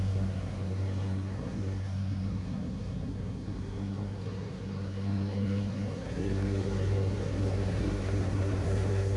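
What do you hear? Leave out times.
Commercial riding lawn mower's engine running steadily under load as it cuts tall, wet grass at the highest deck setting.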